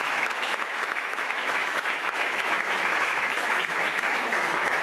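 Audience applause: many people clapping at once, dense and steady throughout.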